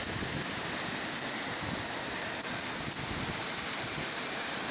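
Heavy rain pouring steadily onto a paved parking lot during a thunderstorm.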